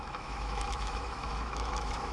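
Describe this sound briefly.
Wind rumbling on the microphone of a camera riding along on a moving bicycle, with steady tyre-on-pavement noise and scattered clicks and rattles.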